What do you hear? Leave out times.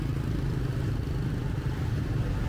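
Motorbike engine running steadily in dense street traffic, a constant low hum over a rumble.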